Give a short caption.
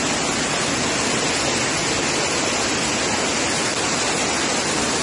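Flash-flood torrent of muddy water rushing fast through a channel: a steady, unbroken rush of water.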